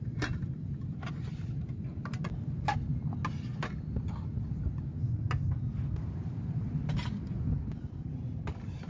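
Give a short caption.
Metal pots, lids and plates clinking and knocking as they are set down one by one on a wooden shelf, a dozen or so sharp taps at irregular intervals. A steady low rumble runs underneath.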